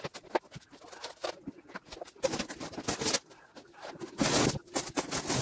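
Cardboard box flaps scraping and rustling as a boxed artificial Christmas tree is opened, then the plastic needles of a tree section rustling as it is pulled out, in irregular bursts with the loudest rustling about four and a half seconds in.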